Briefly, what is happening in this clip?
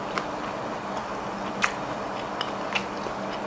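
A man chewing a mouthful of freshly fried fish cake with a crisp coating, picked up close by a clip-on microphone. Scattered small crunches and mouth clicks come through.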